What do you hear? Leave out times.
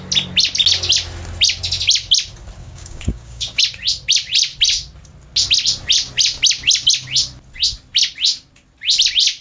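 Bar-winged prinia (ciblek) singing.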